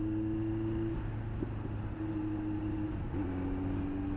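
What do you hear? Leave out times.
Kawasaki Z900's inline-four engine running through an SC Project exhaust while riding, its note falling as the bike slows.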